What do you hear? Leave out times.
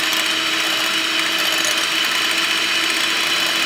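Electric hand mixer whipping egg whites in a glass bowl.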